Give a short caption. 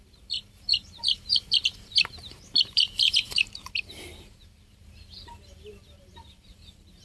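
Chicken chicks peeping.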